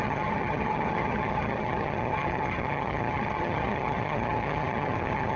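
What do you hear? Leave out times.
TVS Sport single-cylinder motorcycle engine running steadily at cruising speed, with road and wind noise.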